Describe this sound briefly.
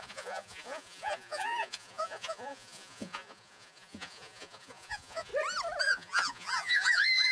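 Husky puppies whining and squeaking in short, high, rising-and-falling cries.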